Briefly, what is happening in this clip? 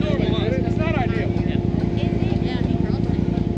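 An off-road vehicle's engine idling close by, a rapid even pulsing under a steady hum, with onlookers' voices in the distance.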